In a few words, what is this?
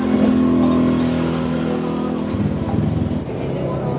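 vehicle engine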